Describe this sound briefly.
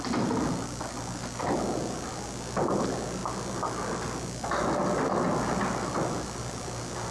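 Candlepin bowling alley sounds: a steady room hum.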